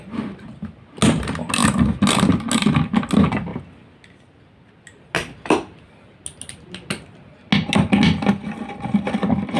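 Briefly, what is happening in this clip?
Small ratchet wrench with a screwdriver bit clicking in rapid runs as it turns screws out of a vacuum cleaner motor's metal fan housing. Two long spells of quick clicking, with a few single clicks between.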